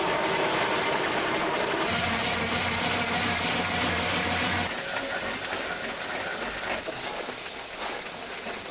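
Wahoo smart bike trainers spinning at full sprint speed, one after another: the KICKR ROLLR roller trainer first and loudest, then the KICKR SNAP wheel-on trainer with a low hum, then the KICKR CORE and KICKR direct-drive trainers, quieter still. The whirring drops a step at each change, about two and four and a half seconds in.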